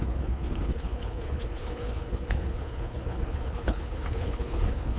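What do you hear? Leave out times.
Wind rumbling on the microphone of a camera riding on a mountain bike rolling along a paved path.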